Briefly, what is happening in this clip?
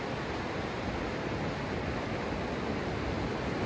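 Ocean surf breaking offshore and washing up the sand right at the microphone.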